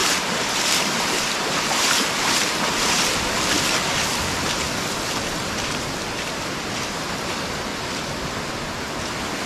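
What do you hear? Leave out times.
Low ocean surf breaking and washing up over a sandy beach, a steady rush of water, with wind buffeting the camera microphone.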